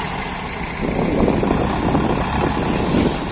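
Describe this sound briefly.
Diesel tractor engine working under heavy load as it pulls a trolley full of soil through soft sandy ground.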